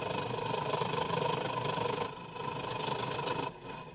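Variable-speed scroll saw running, its thin reciprocating blade cutting through a small piece of scrap oak. The sound is steady, eases briefly about two seconds in, and falls away near the end.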